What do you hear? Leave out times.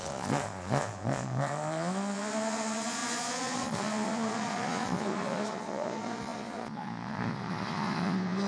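Rally cars driven flat out on a stage, several in turn: the engines rev high, drop and climb again through gear changes and braking for corners.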